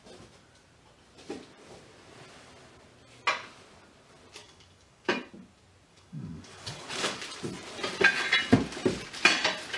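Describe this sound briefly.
Parts of a hydraulic spring compressor being unpacked.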